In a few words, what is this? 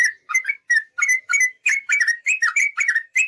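bulbul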